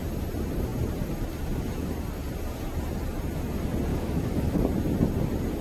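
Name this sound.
background noise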